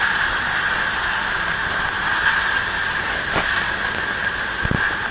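Steady hiss of a lit gas stove burner under a steel pan, with a faint knock about four and a half seconds in and two short clicks near the end.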